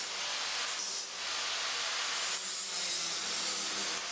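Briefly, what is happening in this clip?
Construction tool noise.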